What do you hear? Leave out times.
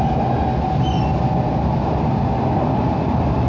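Siemens C651 metro train running between stations, heard from inside the carriage by the doors.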